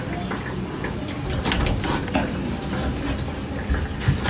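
Scattered light ticks and knocks of handling in a cramped roof space, the sharpest a couple of knocks near the end as hands take hold of the black plastic water pipe at its joint.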